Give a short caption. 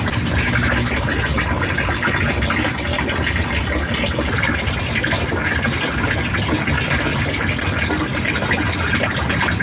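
Water pouring steadily from a pipe into a small concrete fish pond, a continuous splashing flow.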